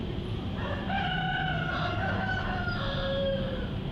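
A rooster crowing once: a single long crow of nearly three seconds that drops in pitch at the end.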